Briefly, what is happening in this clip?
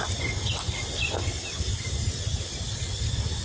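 Steady drone of insects in the grass, with a few short high chirps here and there and a low rumble underneath.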